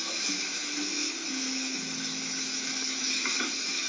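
Chopped onions sizzling in hot olive oil in a kadhai, a steady loud hiss, played back through a television's speaker.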